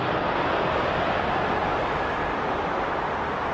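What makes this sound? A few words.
jet airliner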